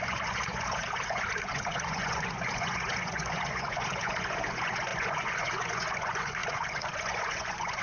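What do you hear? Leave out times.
Steady trickling and splashing of shallow water.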